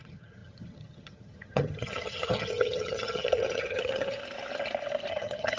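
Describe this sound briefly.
Water poured from a pitcher into a plastic shaker bottle.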